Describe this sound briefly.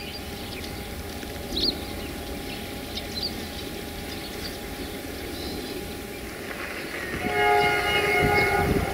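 Birds chirping over a faint low rumble.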